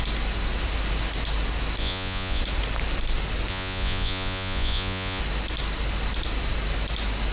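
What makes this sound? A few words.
computer mouse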